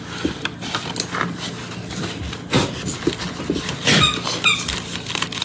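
A dog's squeaky toy squeaking a few times as the dog plays with it, amid rustling and crinkling of snack wrappers and a cardboard box being handled.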